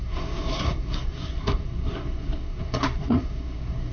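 Knife slicing through an onion on a plastic cutting board: a short scraping cut, then light taps of the blade on the board. About three seconds in comes a sharp clack, the loudest sound, as the knife is set down on the board.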